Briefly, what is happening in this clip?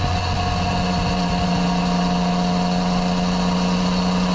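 Yamaha MT-09 Tracer's three-cylinder engine through an Akrapovič titanium full exhaust, running steadily at an easy cruise, its pitch rising and dipping gently as the throttle eases on and off.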